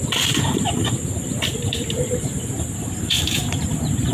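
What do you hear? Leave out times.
Close handling noise and rustle as a large crab is held and turned over in the hand.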